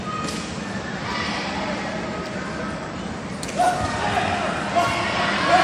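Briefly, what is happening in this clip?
Shouts from a kempo randori bout, echoing in a large hall.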